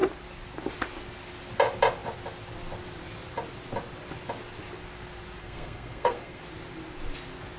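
Scattered light clicks and taps of a screw and metal parts being fitted by hand while fastening the water heater into a front-loading washing machine's tub, over a faint steady hum.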